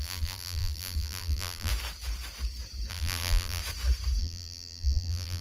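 Footsteps and rustling through dry grass and brush: irregular soft thuds with crackles of stalks. A steady chirring of night insects runs underneath.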